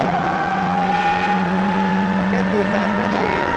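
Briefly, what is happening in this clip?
Ford Focus WRC's turbocharged four-cylinder rally engine, heard from inside the cockpit while the car drives at speed.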